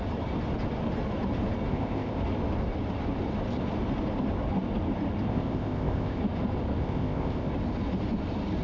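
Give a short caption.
Manx Electric Railway vintage electric tramcar running along the narrow-gauge line, heard from on board: a loud, steady running noise of wheels on the rails that holds at an even level throughout.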